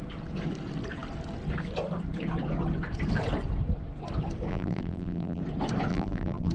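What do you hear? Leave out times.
Water sloshing and lapping against a boat's hull in irregular splashes, over a steady low hum.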